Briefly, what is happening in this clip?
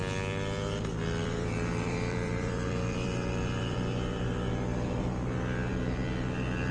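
Honda Grom's single-cylinder engine pulling hard through the gears, heard from on the bike.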